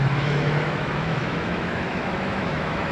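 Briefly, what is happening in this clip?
Steady outdoor traffic noise.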